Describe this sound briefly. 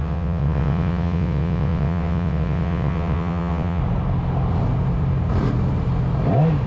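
Motorcycle engine running under way over a steady low rushing noise.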